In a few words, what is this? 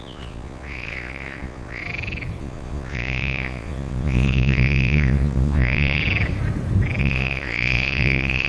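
frog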